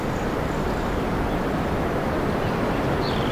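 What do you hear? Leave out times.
Steady wind rushing through forest trees, with faint high bird calls over it.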